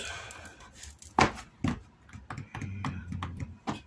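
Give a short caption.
Hands handling leather pieces and a leather lace on a cutting mat: scattered light clicks and taps.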